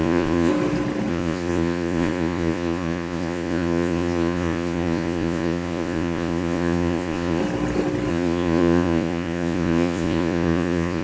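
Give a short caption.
Reef aquarium pumps running: a steady hum with a constant low tone, over an even wash of moving water and bubbles.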